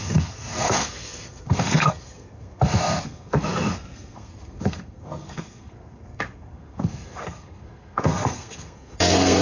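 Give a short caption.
Broom sweeping debris off wooden deck boards.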